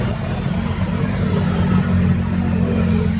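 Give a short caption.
Ship's engine running with a steady low drone.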